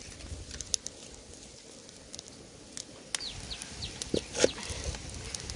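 Open wood fire of dry twigs crackling with scattered sharp pops over a low rumble. About three and a half seconds in, a bird chirps a few short falling notes, and a couple of knocks with a slight ring follow near the end.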